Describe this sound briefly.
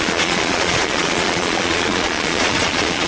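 Steady, even rush of running water from a small stream.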